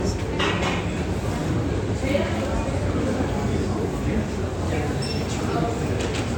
Soundscapes > Indoors
Shop intern walla Dutch cash register book shop bar restaurant kitchenware 2026-01 HZA
iPhone 6 stereo recording of Dutch walla in a busy bookshop. Cash register can be heard. Also coffee cups and bar sounds, as this was recorded near the cafe of the store.
ambience, bar, chatter, Dutch, people, restaurant, talking